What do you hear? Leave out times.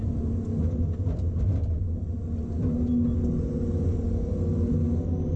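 Diesel engine of a log loader running steadily under hydraulic load, heard from inside its cab.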